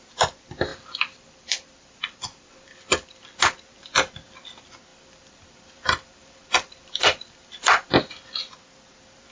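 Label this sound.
slime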